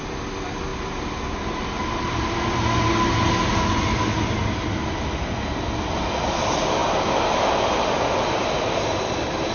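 West Midlands Railway Class 196 diesel multiple unit arriving at a platform, its engine and wheel noise growing as it draws alongside. Loudest about three and a half seconds in and again around seven and a half seconds in, easing near the end.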